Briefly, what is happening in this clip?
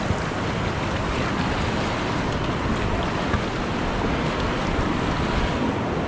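Class V whitewater rapids rushing and churning around a kayak, heard close up with splashing water and wind buffeting the microphone.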